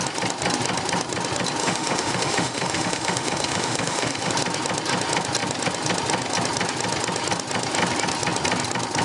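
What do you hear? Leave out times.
Vintage stationary engine running steadily, with a dense, even mechanical clatter of rapid knocks.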